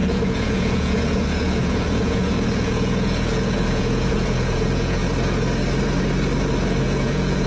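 MerCruiser 3.0 four-cylinder inboard boat engine idling steadily.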